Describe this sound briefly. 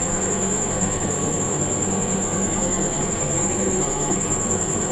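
Steady background hum and hiss with a constant high-pitched whine.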